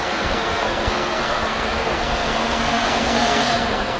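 Hobby stock race cars' V8 engines running together as the pack races around a dirt oval: a steady engine din that grows a little louder in the second half.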